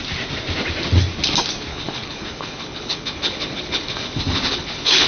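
Pembroke Welsh Corgi panting and sniffing while searching for hidden treats, a run of quick short sounds with a louder one near the end.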